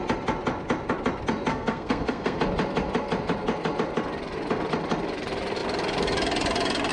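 Anti-rollback dogs of an Intamin inverted roller coaster train clacking along the lift-hill ratchet, about five clacks a second. The clacking stops about five seconds in as the train crests the lift, leaving a steady rushing noise.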